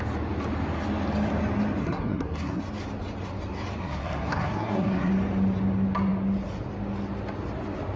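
Hands rubbing and wiping dust off the metal frame and housing of a wall-mounted exhaust fan, with two small sharp clicks about four and a half seconds in and again a second and a half later. A low hum comes and goes under the rubbing.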